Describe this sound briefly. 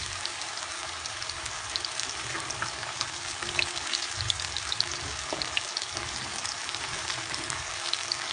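Chopped mushrooms sizzling in hot oil, freshly added to the pan: a steady frying hiss with many small scattered crackles.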